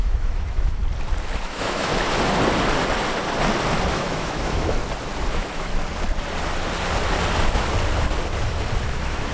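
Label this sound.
wind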